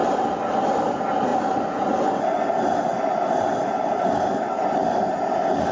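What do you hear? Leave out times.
Blowlamp burning steadily with a loud, even rushing noise, heating the hot bulb (vaporiser) of a Crossley oil engine before it is started.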